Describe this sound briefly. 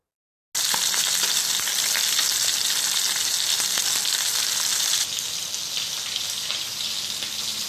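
Galunggong (round scad) frying in hot oil in a pan.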